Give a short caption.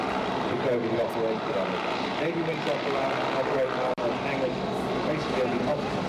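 Westland Wasp HAS1 helicopter in flight: a steady drone of its Rolls-Royce Nimbus turboshaft and rotor.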